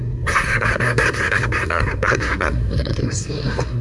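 Marker scribbling back and forth on a paper coloring sheet: quick rasping strokes several times a second, stopping a little past halfway.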